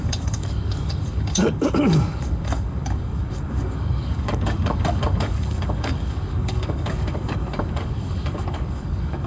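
Lug nuts being spun on by hand onto the wheel studs of a steel car wheel: light metallic clicks and rattles scattered through, over a steady low hum. About one and a half seconds in, a brief loud sound drops in pitch, the loudest thing here.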